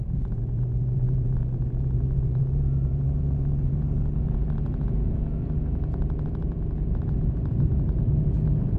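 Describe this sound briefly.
Car engine and tyre noise heard from inside the cabin while driving.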